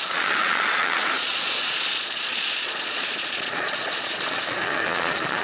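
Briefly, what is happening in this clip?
Loud, steady rush of wind on a camera microphone: first the jump plane's engine and slipstream at its open door.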